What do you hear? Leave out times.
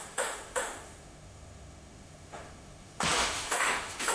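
Table tennis ball clicking off the bats and the table in short series of hits with pauses between them.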